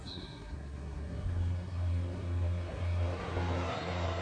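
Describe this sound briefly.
Outdoor ambience.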